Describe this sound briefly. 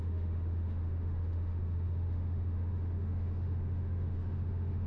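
Semi truck's diesel engine running at highway speed, a steady low drone heard from inside the cab, with road and wind noise over it.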